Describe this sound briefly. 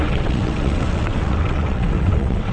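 Steady wind rushing over the microphone of a camera on a gravel bike ride at speed.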